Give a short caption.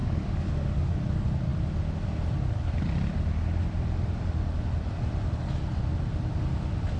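A Willys jeep's engine running steadily with a low drone.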